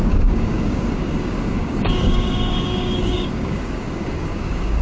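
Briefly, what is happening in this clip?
Steady road and engine noise heard from inside a moving car.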